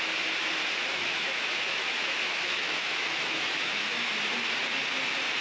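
Steady, loud rush of a waterfall plunging into a cave: an even hiss of falling water that doesn't change.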